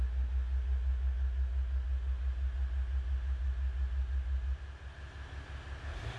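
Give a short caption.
Maserati Levante 3.0 V6 diesel running with its stock active sound system.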